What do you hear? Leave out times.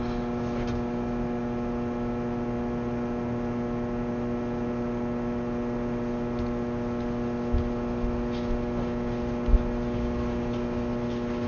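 Steady electrical hum made of several even tones, with a few short soft knocks scattered through it.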